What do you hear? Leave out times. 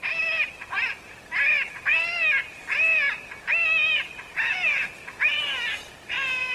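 Predator call playing high, wavering animal distress cries for coyote calling.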